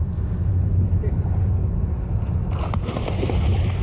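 Steady low hum with a short run of clicks and rattles about three seconds in.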